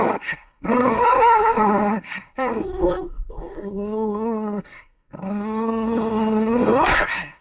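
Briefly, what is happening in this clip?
A small dog growling in long, steady growls with short pauses between them.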